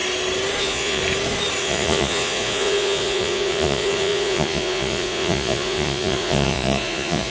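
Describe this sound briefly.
Electric hand mixer switching on and running steadily.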